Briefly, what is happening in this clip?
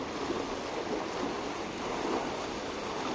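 Splashing and churning water from several swimmers racing breaststroke in a pool, a steady wash of water noise.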